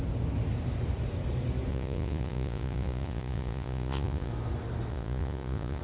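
2020 Nissan Altima S's four-cylinder engine idling with the hood open: a steady low hum, with a single light click about four seconds in.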